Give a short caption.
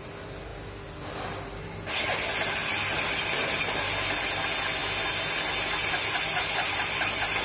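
Cordless drill with a hole saw grinding into hard ceramic wall tile.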